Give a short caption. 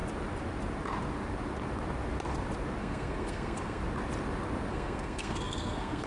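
Tennis ball struck by rackets and bouncing on an outdoor hard court.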